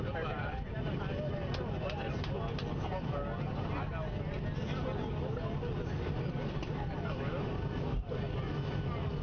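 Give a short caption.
Steady drone of a Boeing 757's engines and airflow heard inside the passenger cabin during the approach.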